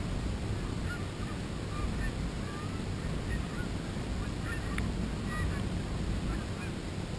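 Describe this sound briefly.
A distant flock of Canada geese honking.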